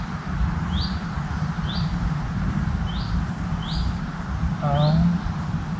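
A songbird calling, the same short rising chirp repeated about once a second, over a low wind rumble on the microphone.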